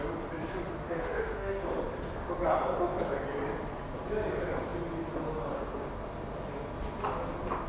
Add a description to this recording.
at the security post of the House of Lithuanian Parliament